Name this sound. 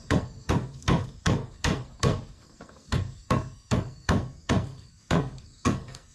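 machete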